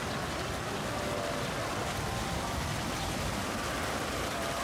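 Small motorboat passing along a canal: a steady wash of water from its churning wake, with no distinct engine note.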